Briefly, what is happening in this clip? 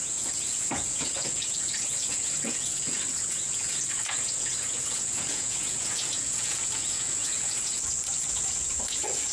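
Water trickling from a pipe into a plastic basin, with a steady high-pitched insect drone and scattered small snaps and clicks as leaves are picked from their stems.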